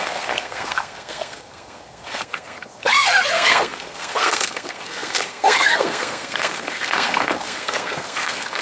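Footsteps rustling through dry fallen leaves while tent fabric is handled. A zip is pulled in several quick strokes around the middle, and there is a sharp click just after it.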